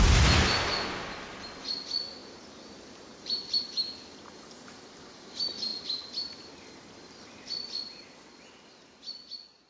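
The beat's last hit rings out and fades over the first second. Then come faint, short bird chirps in little clusters every two seconds or so, high and thin.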